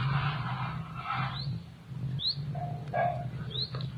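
Three short rising bird chirps spaced about a second apart, over soft rustling of nylon snare line being untangled by hand.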